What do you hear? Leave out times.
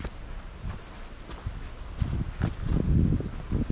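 Hiker's footsteps on a dirt forest trail: a run of dull thuds at walking pace, with some low rumble from handling or wind on the microphone.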